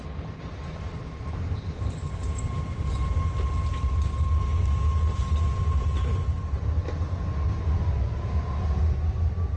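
BART train running with a heavy low rumble and a steady whine that starts to rise in pitch about seven and a half seconds in, with faint rail clicks.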